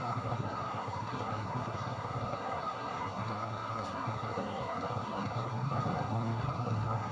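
A steady, engine-like low rumble that gets a little louder about five and a half seconds in.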